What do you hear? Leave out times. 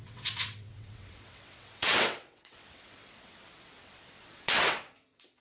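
Three gunshots inside a concrete bunker, each with a short echoing ring.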